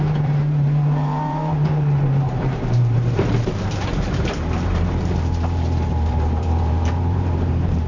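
Rally car engine heard from inside the cabin, held at steady revs, then the revs fall about two and a half seconds in and it settles into lower steady running. A few sharp knocks and rattles from the car come through around the change and later.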